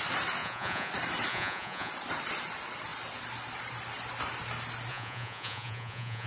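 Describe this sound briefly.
Heavy thunderstorm rain pouring down, a steady even hiss.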